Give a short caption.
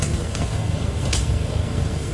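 A few sharp clicks and knocks, scattered irregularly, over a steady low rumble, from a small wood cooking fire with a metal pot being tended on it.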